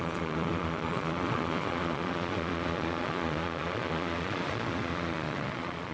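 Indian Railways express train pulling in alongside a station platform: the locomotive goes by and the passenger coaches roll past with a loud, steady rumble of wheels on rails. The rumble is a little quieter near the end.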